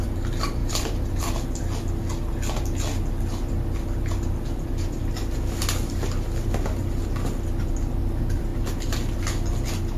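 A raccoon crunching Cheetos and rummaging with its snout in the crinkly chip bag: irregular sharp crackles and crunches throughout, over a steady low hum.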